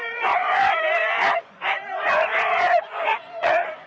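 A group of Siberian huskies barking and howling together, with short sharp barks over long, wavering howls that overlap without a break. This is the excited clamour of harnessed sled dogs held back at a race start.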